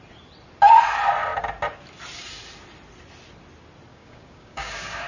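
Felt-tip marker drawing lines along a ruler on a painted board: a loud scratchy stroke with a squeak about half a second in, then two quieter scratchy strokes.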